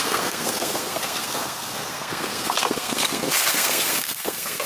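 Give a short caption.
Wind buffeting the microphone over the rush of water along the hull of a sailing yacht under way under sail, rising and falling in uneven gusts.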